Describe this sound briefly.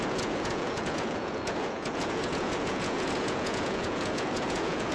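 Aerial fireworks exploding in a dense, unbroken barrage, the bangs and crackle running together with no pause between them. The sound is so loud that the recording stays at its limit throughout.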